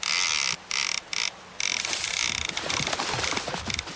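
Fishing reel drag buzzing in repeated surges as a hooked fish pulls line against the bent rod, each run lasting about half a second with short breaks between.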